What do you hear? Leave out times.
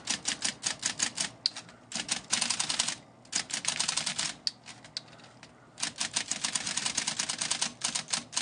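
Mid-1960s Smith Corona electric typewriter being typed on in quick runs.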